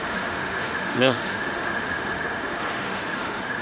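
Steady mechanical hum with a constant high-pitched whine running evenly throughout.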